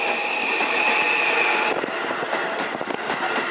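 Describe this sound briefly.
Seibu 001 series Laview electric train pulling away.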